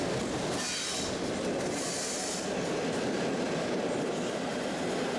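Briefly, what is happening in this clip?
Passenger coaches of a train rolling past on curving track, a steady loud rumble of wheels on rails.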